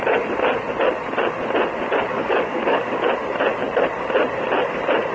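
A rhythmic mechanical clatter, about three even beats a second, that cuts in and out abruptly.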